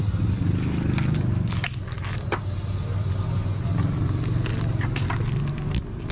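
A heavy, steady low rumble, with footsteps and then the rustle of a plastic document sleeve and the clicks of a shoulder bag's strap clip being handled.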